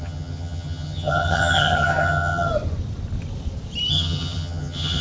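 A rooster crowing once, one long call of about a second and a half that rises at the start and drops away at the end. Short high chirps of small birds come before and after it, over a steady low rumble.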